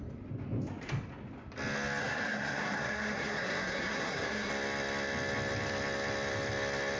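A few clicks and knocks as the countertop vacuum sealer's lid is pressed shut. About one and a half seconds in, its pump motor starts and runs with a steady hum, drawing the air out of the bag before sealing.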